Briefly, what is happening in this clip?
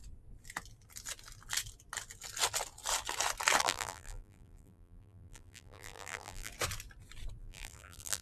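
Foil trading-card pack wrappers crinkling and tearing as packs are ripped open by hand, in several bursts with short pauses between.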